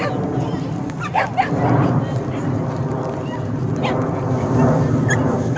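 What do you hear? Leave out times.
A dog giving short, high yips and barks several times, in clusters, over a background of people talking.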